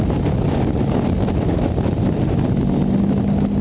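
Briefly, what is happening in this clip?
Boss Hoss 502 motorcycle's 8.2-litre Chevrolet big-block V8 running loud at road speed.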